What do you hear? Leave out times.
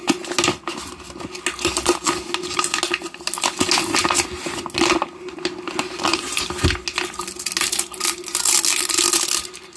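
Plastic packaging of seafood sticks being torn open and crinkled in the hands.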